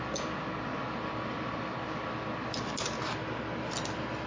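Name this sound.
painting tools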